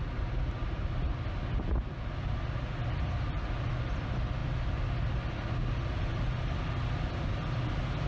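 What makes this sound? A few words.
diesel locomotive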